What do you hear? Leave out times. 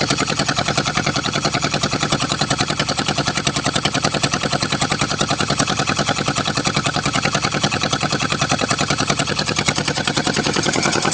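Old Hangzhou horizontal water-cooled diesel running with no exhaust pipe or muffler fitted: a loud, rapid, machine-gun-like rattle of open-port firing.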